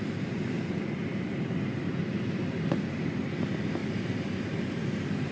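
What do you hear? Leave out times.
Steady engine and airflow noise inside a passenger plane's cabin in flight, a low, even rush.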